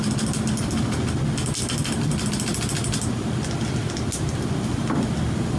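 Lubed Gateron Clear linear switches, fitted in a keyboard switch plate without keycaps, pressed by fingers in quick succession: a very quiet rapid run of light clicks for about three seconds, then a single click later.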